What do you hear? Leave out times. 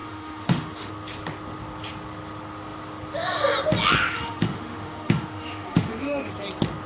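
Scattered, irregular knocks and thuds with a few brief, distant children's voices, over a steady hum.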